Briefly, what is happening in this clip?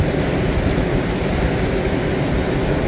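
Rushing water of the Brooks Falls whitewater rapid, a steady roar with no let-up.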